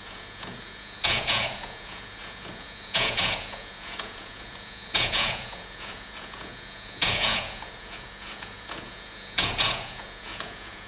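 Electric bench chainsaw-chain grinder running with a steady hum, its wheel lowered onto the chain cutter by cutter: five short, harsh grinding bursts about two seconds apart as each tooth is sharpened.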